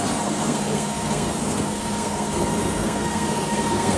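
Carpet-cleaning extraction wand running under suction as it is drawn across carpet: a steady rush of vacuum airflow with a faint steady whine.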